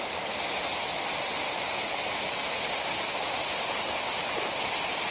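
Steady, even rush of a small waterfall splashing into its pool.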